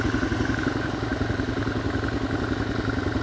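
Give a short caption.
Dual-sport motorcycle engine running steadily at low trail speed, heard close up from the bike being ridden over rough ground.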